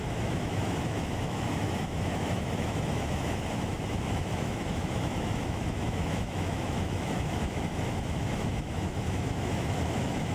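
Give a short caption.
Waterfall pouring over a wide rock ledge: a loud, steady rush.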